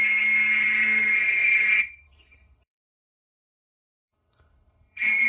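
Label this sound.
whistle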